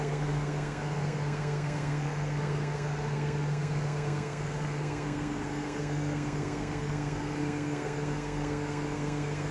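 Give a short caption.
Steady hum of a stopped MTR Q-train standing at the platform, its on-board equipment running.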